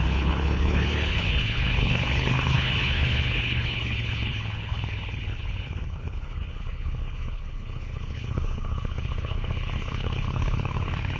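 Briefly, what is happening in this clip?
Honda Shadow VT750's V-twin engine running under way, heard from the rider's seat.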